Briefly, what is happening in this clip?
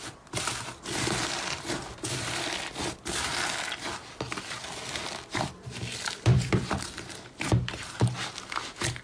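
Hands working slime.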